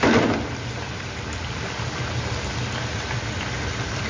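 Potato slices deep-frying in hot oil in wire fryer baskets: a steady, rain-like sizzle and bubbling, with a brief knock right at the start.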